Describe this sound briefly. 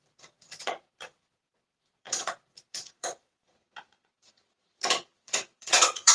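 Hard plastic parts of a Dyson Cinetic Big Ball vacuum's cyclone unit clicking and knocking as they are handled and pulled apart, a run of irregular clicks in small clusters.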